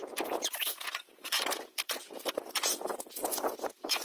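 Irregular metallic clinking and rattling of tools and mower parts being handled on a ride-on mower. Sharper clanks come about one and a half seconds in and again near the end.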